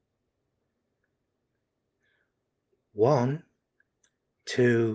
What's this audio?
Speech > Solo speech
I asked a robot "what are the most common phrases you use in your day to day life?" and have repeated them here verbatim for you to use in your projects! A second time! The bulk of the file is an unprocessed recording of a voice session. It ends with a processed example of what you might do with the voice recording, using audio processing. Transcript: Searching. No results found. (Count from 1-20, then in tens to 100. Thousand. Million. Billion. Trillion. And.] Results found. I am programmed to speak to you in a lovely British accent to keep you calm. There is currently an emergency situation unfolding. The engines are failing, and you are all going to die in a blazing fireball. Please remain calm. Engine failure. Loading. Error. Circuit failure. Junction. Tube. The relevant local authorities have been alerted. At the tone, the time will be... Half. Quarter. Past. To. Drive plate. Anomaly. Alien life form detected. Quarantine protocols engaged. Bacterial infection detected.